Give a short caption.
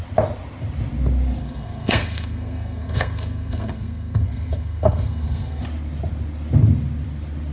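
Paring knife cutting small raw potatoes on a cutting board: irregular sharp knocks as the blade goes through and hits the board.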